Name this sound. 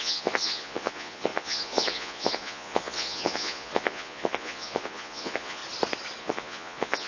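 footsteps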